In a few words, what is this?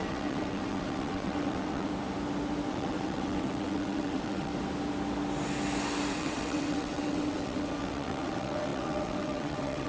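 train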